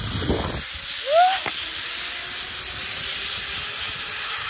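Steady rushing hiss of a zip-line ride: the trolley's pulley running along the steel cable, with wind across the phone's microphone. A short rising squeal about one and a half seconds in.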